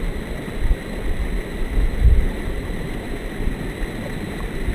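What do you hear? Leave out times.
Wind buffeting the microphone in uneven gusts over the steady rush of a river, with a faint steady high whine.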